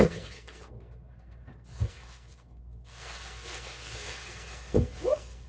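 Styrofoam packing insert being pulled out of a cardboard box: a couple of knocks, then a few seconds of scraping and rustling as the foam slides against the cardboard, and a thump with a short squeak near the end as it is set down.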